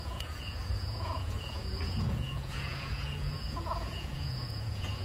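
Insects calling steadily in the background: a continuous high trill with a short chirp repeating about twice a second, over a faint low rumble.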